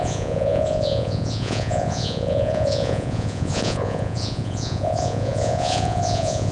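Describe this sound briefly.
Doves cooing in a repeated series of short, low, arching coos, with small birds chirping high above them.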